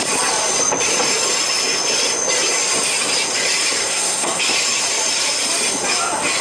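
Okuizumo Orochi tourist train running on curving track, with steady rolling noise and high wheel squeal on the curves. A few short clacks from the rails come through now and then.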